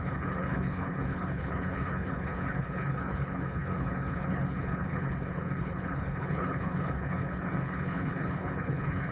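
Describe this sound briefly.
ICP Bingo ultralight's engine and propeller droning steadily in flight, heard from inside the cockpit.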